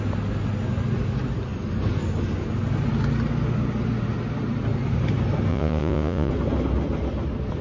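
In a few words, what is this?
bulldozer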